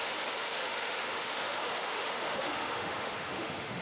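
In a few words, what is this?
wind and waves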